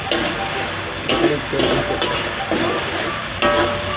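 Slotted metal spatula scraping and knocking against a steel wok while stirring a spice paste frying in oil, over a steady sizzle. Several sharp metal strikes come at irregular intervals as the paste is turned.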